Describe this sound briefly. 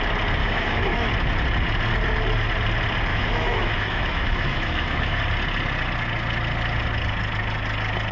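Wind rushing and buffeting over a car-mounted action camera's microphone, with the follow car's engine and road noise underneath.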